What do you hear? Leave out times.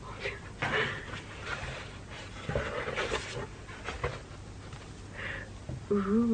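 A woman laughing breathily and panting with excitement in short bursts.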